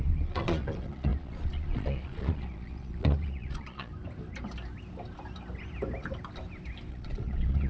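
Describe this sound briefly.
Wind buffeting the microphone, with scattered sharp clicks and knocks from the tackle and aluminium boat while a hooked fish is wound in, and birds chirping in the background.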